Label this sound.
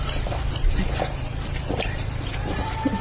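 room tone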